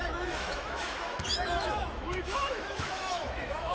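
Basketball game sound in a large arena: a steady crowd murmur, with short squeaks of sneakers on the hardwood court and the ball bouncing. A sharp knock comes about one and a half seconds in.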